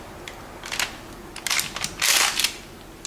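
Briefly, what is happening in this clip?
A spatula scraping and smoothing thick, wet cake batter over baking parchment in a tray: short, irregular swishes and scrapes, about ten, with pauses between.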